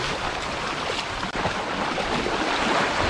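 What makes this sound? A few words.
ocean waves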